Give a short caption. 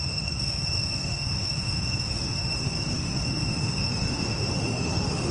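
Steady high-pitched insect drone holding one unbroken tone, over a constant low rumble.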